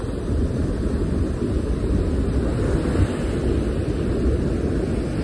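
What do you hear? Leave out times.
Surf breaking on a sandy beach.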